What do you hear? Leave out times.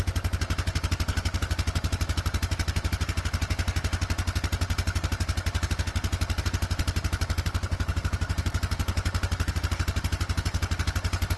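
ATV engine idling steadily with an even low throb while the quad is worked forward onto a pickup bed.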